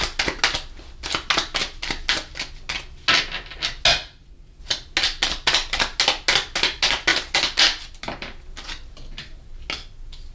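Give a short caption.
A deck of tarot cards being shuffled by hand.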